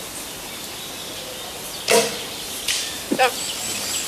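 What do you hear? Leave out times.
A bow shot.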